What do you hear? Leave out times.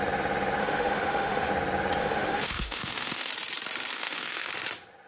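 A TONE air impact wrench hammering on the large 36 mm rear hub nut of a Daihatsu Mira to break it loose.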